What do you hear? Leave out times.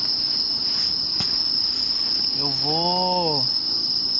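Crickets trilling in one steady, unbroken high-pitched drone.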